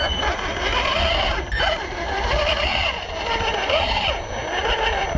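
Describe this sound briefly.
Electric motor and gearbox of a 1/18 Losi Mini Rock Crawler whining as it crawls over rocks, the pitch rising and falling with the throttle.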